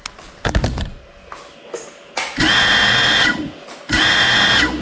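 GEPRC Cinelog 35 FPV drone crashing, with a cluster of sharp knocks a little under a second in. Then its brushless motors whine in two short bursts of about a second each, starting and cutting off abruptly.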